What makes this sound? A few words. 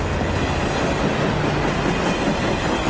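passenger train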